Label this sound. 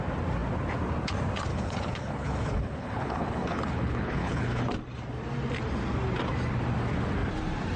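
traffic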